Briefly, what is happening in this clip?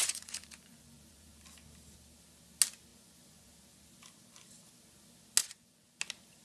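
Hard-shelled M&M's being picked out of a styrofoam bowl by hand.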